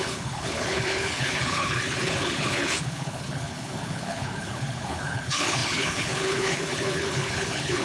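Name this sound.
band saw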